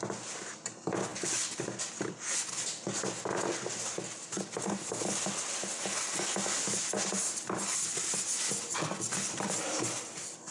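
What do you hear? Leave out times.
Hands pressing and spreading pizza dough in a round metal baking pan: soft rubbing and patting, with irregular light taps and knocks as the pan shifts on the countertop.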